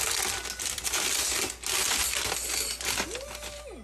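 Clear plastic zip bag crinkling and rustling as hands open it and pull carrots out, loudest over the first two seconds and then softer.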